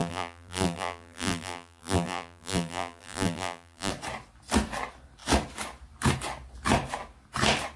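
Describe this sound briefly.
Kitchen knife slicing a green hot chili pepper into rings on a plastic cutting board.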